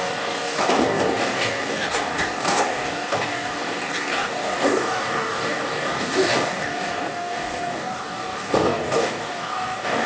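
Food-processing line machinery running with a steady hum of several held tones, with a few sharp knocks and clatters as napa cabbages are handled on stainless steel tables.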